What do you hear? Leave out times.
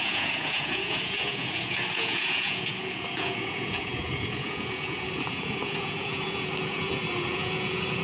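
JCB backhoe loader's diesel engine running and revving as it works railway ballast.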